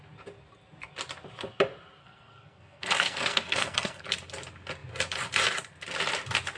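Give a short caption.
Plastic packets of a kabsa spice kit crinkling and crackling as they are handled and slit open with a knife.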